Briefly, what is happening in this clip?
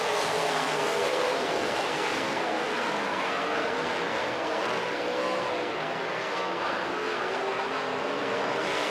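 Dirt-track modified race cars running at race speed, several engines heard together, their pitch rising and falling as the cars circle the oval.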